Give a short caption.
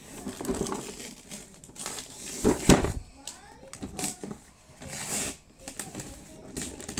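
Wrapping paper being torn by hand off a gift box, in repeated irregular rips and crinkling rustles.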